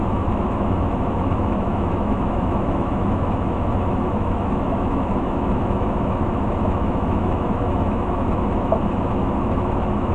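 Steady, even background hiss and low hum of room tone, with no distinct events.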